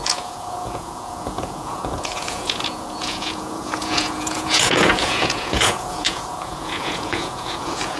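Small craft tools handled on a cutting mat: light clicks and taps as a glue pen is set down and tweezers are picked up, with a louder scrape about four and a half seconds in and a few sharp clicks after it.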